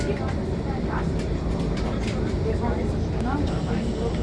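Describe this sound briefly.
Steady low rumble of a vehicle's engine heard from inside its cabin.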